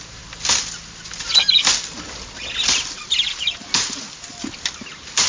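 Branches and creepers being torn off the top of a wall by hand, giving sharp rustling snaps about once a second, with lovebirds chirping in between.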